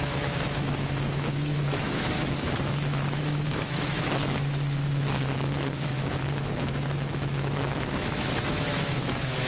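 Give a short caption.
Wind buffeting the microphone in uneven gusts, over a steady low hum.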